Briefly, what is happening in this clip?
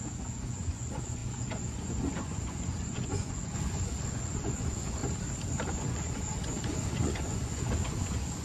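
Utility golf cart driving along a paved path: a steady low rumble from the tyres and body.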